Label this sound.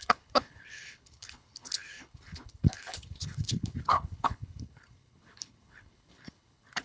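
chicken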